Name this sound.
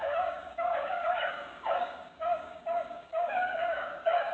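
hound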